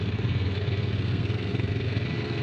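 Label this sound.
traffic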